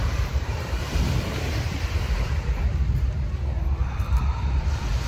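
Wind rumbling on the microphone at the seashore, with the wash of waves behind it.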